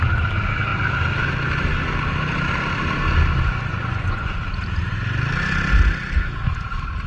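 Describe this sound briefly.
Snowmobile engine running steadily under way, with wind on the microphone.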